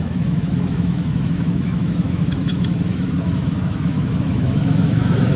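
Steady low rumble of outdoor background noise, like distant traffic or a running engine, with a faint high-pitched hum over it and a couple of brief clicks about two to two and a half seconds in.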